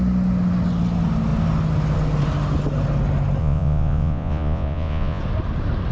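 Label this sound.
road train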